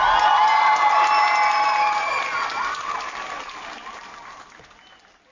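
Audience applauding and cheering, with sustained high-pitched shouts over the clapping, fading away over the last few seconds.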